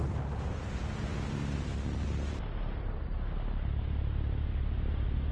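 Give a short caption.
Loud rush of wind at the open door of a small high-wing aircraft, over the steady drone of its engine and propeller.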